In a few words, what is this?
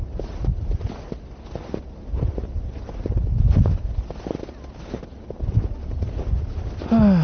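footsteps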